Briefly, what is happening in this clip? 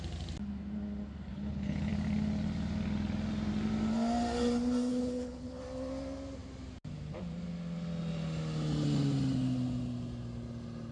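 Motorcycles riding one after another through a hairpin bend, their engines rising in pitch as they accelerate and falling as they roll off and pass. The sound breaks off abruptly a few times as one pass gives way to the next.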